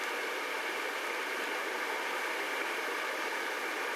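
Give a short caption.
White-water river rapids rushing steadily, an even hiss-like wash with little low rumble.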